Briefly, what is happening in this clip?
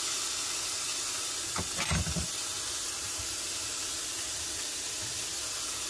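Food sizzling in a frying pan on a stovetop.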